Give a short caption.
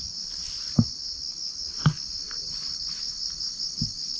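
Tropical insect chorus: a steady, high, finely pulsing buzz. Scattered sharp clicks and knocks break through it.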